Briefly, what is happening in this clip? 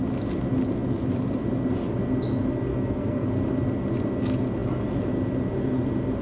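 Steady low hum and rumble of refrigerated display coolers and ventilation, with a few faint clicks.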